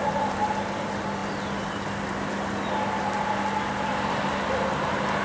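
Insulation of a heavily overloaded Cat 4 data cable sizzling and crackling as it smokes from overcurrent heating, a steady rain-like crackle with a low steady hum underneath.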